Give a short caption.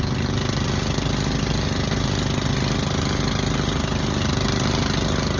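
A fishing boat's engine running steadily under way, with the rushing wash of the wake.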